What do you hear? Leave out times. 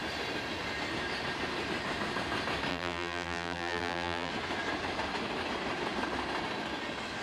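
Freight train cars, mostly loaded centerbeam lumber flatcars, rolling steadily past at close range: the continuous noise of steel wheels running over the rails.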